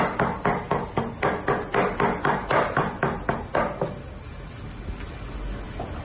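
Heavy cleaver chopping raw meat on a wooden board, mincing it by hand: quick, even strokes about four a second that stop about four seconds in.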